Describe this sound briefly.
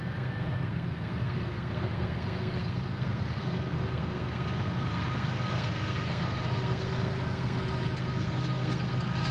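BNSF diesel-electric locomotives hauling an empty coal train up a grade, their engines giving a steady low drone. In the first part thin squeals come from the wheels on the curve.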